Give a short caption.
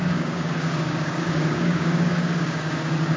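Twin Yamaha outboard motors on a speedboat running steadily at speed: a constant low engine drone, with water churning and rushing in the wake behind them.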